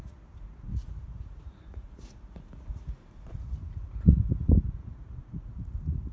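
Footsteps on paving slabs, with two heavier low thumps close together a little past four seconds in.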